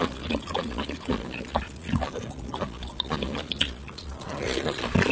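Close-miked wet, messy chewing and mouth sounds of eating lobster: a quick string of small smacks and clicks, louder and denser near the end.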